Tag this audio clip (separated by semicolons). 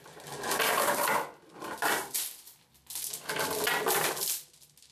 carol; chain; christmas; dragging; dropping; rattling; xmas